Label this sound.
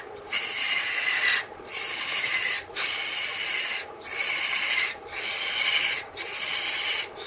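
wood lathe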